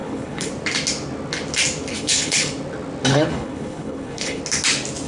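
Boiled crab shell cracking as it is pulled apart and peeled by hand: a run of short, sharp cracks, several in quick clusters.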